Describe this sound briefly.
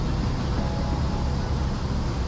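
Hauling truck driving at highway speed: steady low rumble of engine and road noise, heard from inside the cab.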